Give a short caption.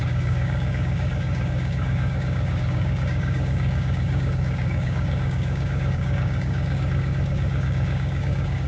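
1984 Dodge D150 pickup engine cold-started at 25 degrees after sitting for months.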